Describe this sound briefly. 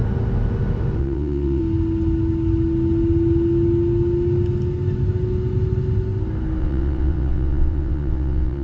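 Cabin noise of a Boeing 757-200 taxiing after landing: steady engine rumble with a droning hum.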